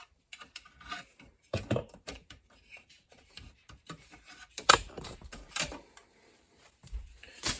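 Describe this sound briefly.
Irregular knocks, clicks and scraping of a homemade aluminum hook rod and a hand working inside a steel breaker panel, fishing for a wire at the bottom of the box.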